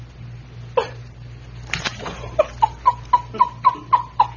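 Screech owl calling: one short note about a second in, then a run of short, evenly spaced hoots at about four a second, all on one pitch.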